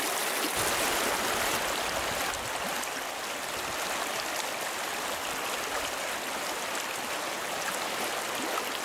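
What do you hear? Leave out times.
Steady rush of shallow river water flowing over a rocky bed.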